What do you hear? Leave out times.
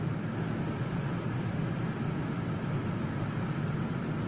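Jet airliner cabin noise in flight: a steady, unchanging low rush of engine and airflow through the fuselage.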